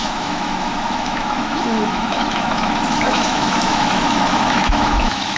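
Marinated chicken pieces frying in hot oil in a pan: a steady sizzle with fine crackling. A brief low bump comes just after four and a half seconds in.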